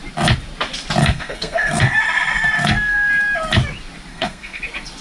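A rooster crows once: a held call of about two seconds, starting about two seconds in. Under it are slow, regular sharp knocks of a knife slicing on a chopping board.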